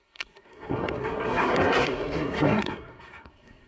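Rustling and knocking that lasts about two seconds, with a sharp click about half a second in and another near the end.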